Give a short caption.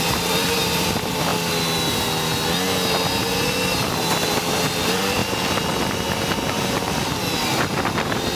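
Small tractor-type utility vehicle's engine running as it drives along.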